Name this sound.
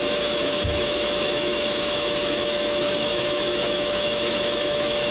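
vacuum cleaner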